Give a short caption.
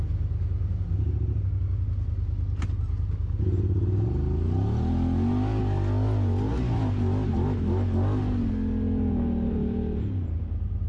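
Side-by-side UTV engine running steadily on the trail.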